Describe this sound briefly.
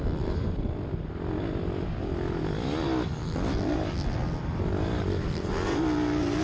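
Racing minibike engine heard from the rider's helmet, revving up and dropping back again and again as the bike accelerates, shifts and slows for the turns of a dirt track.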